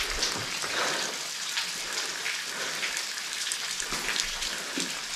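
A thin trickle of water spilling over the edge of a rock bluff and dripping onto the rocks below, a steady hiss of small drops. The waterfall is running at only a trickle in the dry season.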